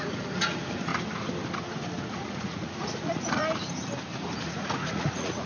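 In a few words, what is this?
horse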